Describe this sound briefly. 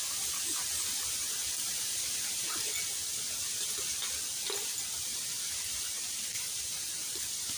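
Steady high-pitched hiss of outdoor ambience, with a few faint clicks and rustles from small items being handled.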